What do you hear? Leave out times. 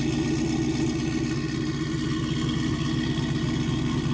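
Chevrolet 5.3-litre V8 running on headers and dual exhaust tips, idling with a steady pulsing exhaust note just after a cold start.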